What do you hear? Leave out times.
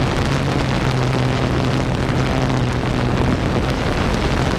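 DJI F550 hexacopter's six motors and propellers buzzing in flight.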